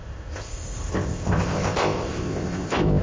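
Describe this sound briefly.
Hydraulics of a BYD electric rear-loader garbage truck humming steadily as the compactor and bin lifter work. Several sharp knocks of the steel wheeled bins and lifter.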